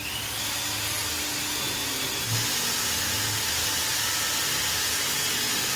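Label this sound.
electric drill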